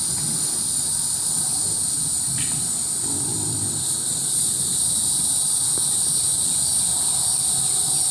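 Steady, high-pitched chorus of insects, with faint low rustling underneath.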